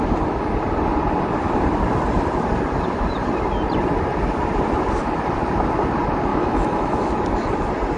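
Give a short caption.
Steady road noise of a car driving, tyre and engine noise without breaks.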